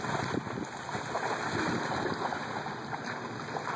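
Running and wading through shallow flood water: a chocolate Labrador's legs and a man's feet splashing continuously, with irregular sharper splashes throughout.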